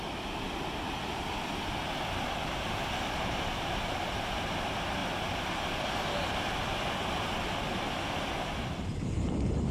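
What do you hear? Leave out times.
Water pouring over a concrete dam's spillway, a steady rushing roar.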